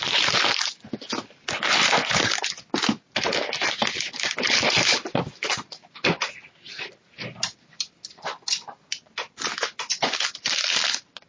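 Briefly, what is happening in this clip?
Foil wrappers of 2011 Gold Standard football card packs being torn open and crinkled by hand, in irregular bursts of rustling and tearing, with some quieter pauses between.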